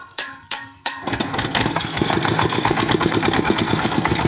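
Peter single-cylinder diesel tube-well engine: a few slow knocks, then it fires about a second in and runs with a steady, fast, even chug.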